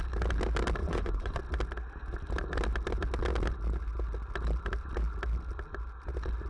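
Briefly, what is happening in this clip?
Mountain bike riding fast down a rough dirt singletrack, picked up by a handlebar-mounted camera.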